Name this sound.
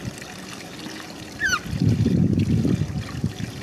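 water splashing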